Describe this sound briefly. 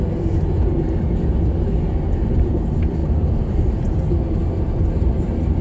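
Steady low rumble of a Toyota Corolla's engine and tyres heard from inside the cabin while driving on a snow-covered road.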